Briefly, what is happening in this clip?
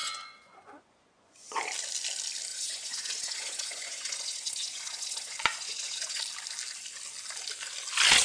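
Running water pouring onto raw goose pieces in a bowl as hands rub and rinse the meat.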